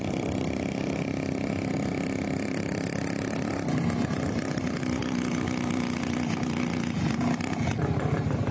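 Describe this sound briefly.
Motorcycle engine running steadily at road speed.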